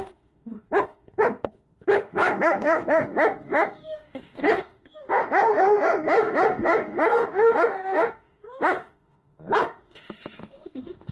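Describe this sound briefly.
German Shepherd howling excitedly at its returning owner in long, wavering calls, broken up by short sharp barks and yips.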